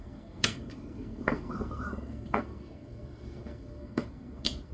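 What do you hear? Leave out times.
Sharp clicks of small plastic and metal parts of an 11E demolition hammer's trigger switch being handled and pressed into place by hand. There are six or seven of them at uneven intervals.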